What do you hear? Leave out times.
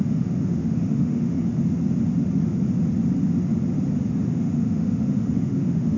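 River rapids rushing: a steady, unbroken low roar of whitewater.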